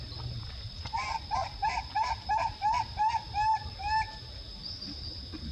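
A run of about nine short, evenly spaced animal calls, about three a second, each with a slight downward bend at its end, over a faint steady high-pitched tone.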